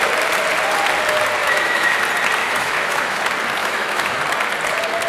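Audience applauding in a large hall: dense, steady clapping that eases off slightly toward the end.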